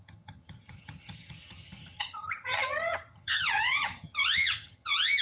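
Indian ringneck parakeet giving four loud calls in the second half, each rising then falling in pitch, about one every second. Before them comes a run of light clicks from its beak tapping a metal coin on a plastic tray.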